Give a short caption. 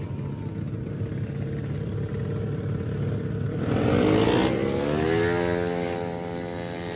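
Modified Honda Vario drag scooter's single-cylinder engine running through an aftermarket slip-on exhaust.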